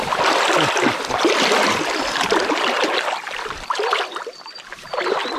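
Shallow lake water splashing and sloshing in irregular bursts as a hooked trout is played in the shallows. It dies down about three and a half seconds in.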